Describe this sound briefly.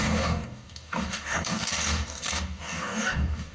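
A steel double chisel bit file being pushed by hand across a chainsaw chain's cutter, square-grinding the tooth.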